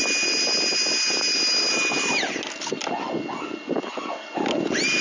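A small handheld electric tool's motor whining at a steady high pitch, then winding down with a falling pitch about two and a half seconds in. Clicks and handling clatter follow, and the motor spins up again near the end.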